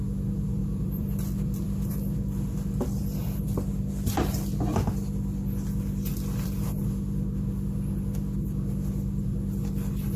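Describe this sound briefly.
A steady low background hum.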